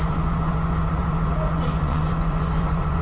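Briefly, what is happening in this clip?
Steady hum and low rumble of a train's engine running while the train stands still, heard from inside the passenger carriage, with a constant low drone.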